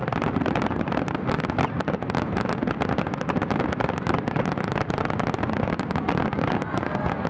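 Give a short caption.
Dense barrage of aerial firework shells bursting, many bangs in quick succession running together with crackling.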